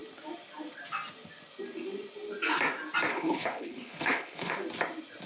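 Kitchen knife chopping an onion on a plastic cutting board. After a quiet start, a run of about nine sharp chops begins almost two and a half seconds in, two to three a second.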